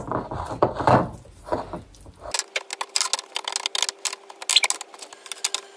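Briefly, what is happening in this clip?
A dull thump.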